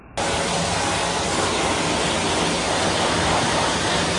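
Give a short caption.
High-velocity dog grooming dryer blowing air through its hose and nozzle into a dog's coat.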